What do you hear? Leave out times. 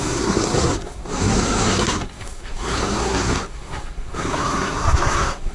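Hobby knife blade drawn through Monokote heat-shrink covering film along a steel straight edge, trimming it.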